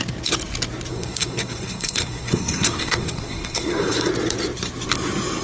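Hockey trading cards being handled and flipped through by hand: faint sliding with a few short, sharp clicks, the sharpest about two seconds in.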